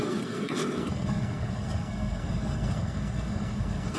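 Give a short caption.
Spoons stirring and scraping shredded dried squid through thick gochujang sauce in a wok, with scattered sharp clicks of the spoon against the pan.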